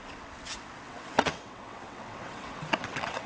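A sharp double knock a little under halfway through, then a quick run of smaller knocks and clatters near the end, over steady outdoor background noise.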